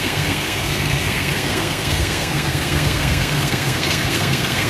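Steady splashing of water jets from a row of fountain spouts pouring into a swimming pool.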